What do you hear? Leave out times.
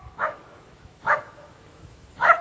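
Coyote barking and bark-howling, a territorial warning at the intruding dog.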